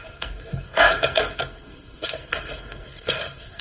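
A thin metal tool prying at the lid of a metal can: scattered metallic clicks and scrapes, the loudest a single sharp click about a second in.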